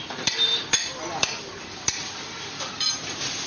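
Sharp knocks, about seven of them at irregular intervals, from butchers' work at a wooden log chopping block on which a beef hind leg is being handled.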